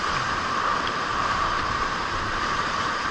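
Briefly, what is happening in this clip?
Whitewater rapids rushing around a kayak, close to the microphone, with a low rumble beneath.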